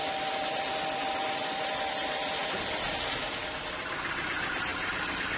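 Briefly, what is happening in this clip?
Band sawmill machinery running steadily.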